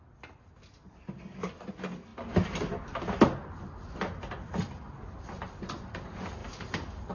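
Irregular clicks, knocks and clatter of hands working fittings onto a small ice-machine drain pump. It starts about one and a half seconds in, with the loudest knocks about two and a half and three and a half seconds in.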